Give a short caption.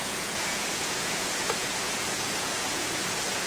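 A steady, even hiss-like outdoor noise.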